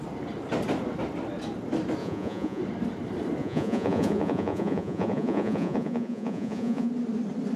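Osaka Municipal Subway 20 series train (Hitachi IGBT-VVVF inverter) running, heard from inside the car: a steady rumble of wheels on rail with scattered clacks from the track. About five and a half seconds in, a steady hum at one pitch joins the rumble.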